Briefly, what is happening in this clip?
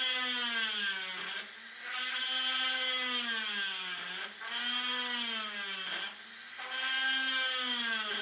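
Flexible-shaft rotary tool with a small bit drilling holes in thin aluminium, its motor whining.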